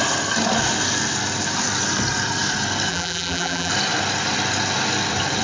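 Water running steadily as it flows in through an LG front-loading washer-dryer's pre-wash inlet valve, opened by the machine's test mode. A short knock about half a second in.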